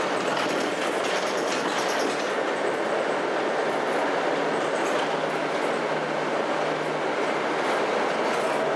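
Steady engine and road noise heard from inside a moving bus, with a low engine drone coming up about halfway through.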